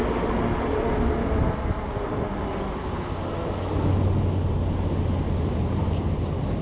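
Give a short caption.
Road traffic: motor vehicle engines running and passing, with a steady low hum and engine tones that shift in pitch over a continuous noise.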